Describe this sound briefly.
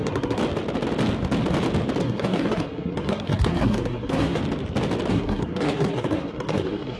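Fireworks display: a dense rapid run of bangs and crackles from many shells bursting together.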